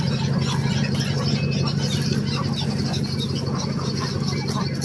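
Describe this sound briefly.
A roost of egrets (gaulins) calling together: many short croaks and clicks overlapping into a dense chatter, with a steady low rumble underneath.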